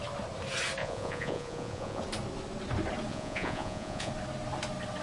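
Scattered light clicks and knocks, about one every half second to second, over a steady low hum and a faint wavering tone.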